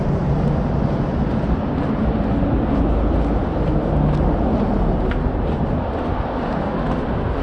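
Steady road traffic noise from the adjacent road, with faint, regular footsteps on the path.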